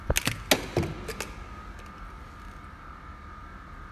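A quick series of sharp clicks and taps as a 5 amp blade fuse is handled and pushed into the instrument-panel fuse box, then a low steady hum with a faint steady whine.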